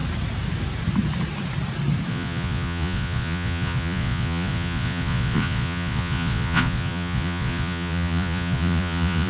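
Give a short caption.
Outdoor forest ambience: a steady high-pitched insect drone over a low rumble, with a few sharp clicks.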